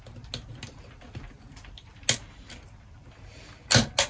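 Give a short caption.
Lock pick and tension wrench scraping and clicking in the keyway of a Master Lock 607 brass padlock, a run of small sharp clicks.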